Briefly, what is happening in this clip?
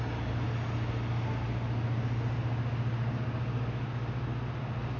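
Two GO Transit commuter trains passing each other: a diesel locomotive's low, steady drone over the continuous rumble and rattle of steel wheels on the rails.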